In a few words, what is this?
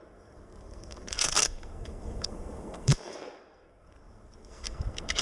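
shotgun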